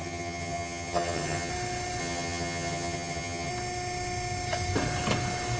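Steady hum and hiss with a single knock about half a second in and a few clicks and clunks around four and a half seconds in, as the foot pedal is held down to press the seam welder's air-bag clamping fingers onto the sheet with rising pressure.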